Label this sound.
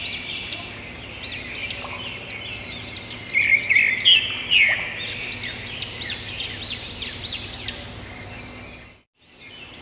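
bird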